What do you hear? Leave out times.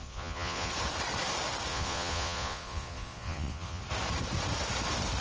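Skiing or riding down packed groomed snow.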